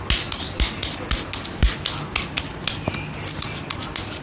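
Hands patting a raw minced-beef kebab patty flat between the palms: a quick, uneven run of sharp slaps, about two strong ones a second with softer ones in between.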